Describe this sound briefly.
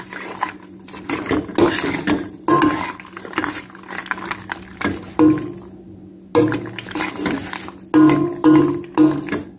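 Utensil stirring penne in a thick cheese sauce in a metal pot, knocking and scraping against the pot in irregular clacks, some with a short ring.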